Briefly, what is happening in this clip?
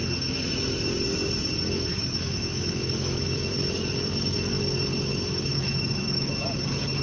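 A steady high-pitched whine that holds one pitch without a break, over a low rumble.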